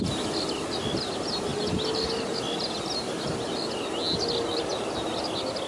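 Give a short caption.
Many small birds chirping rapidly and continuously.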